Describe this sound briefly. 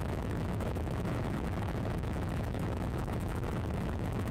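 Helicopter noise heard from on board: a loud, steady rush of rotor and engine noise with no break.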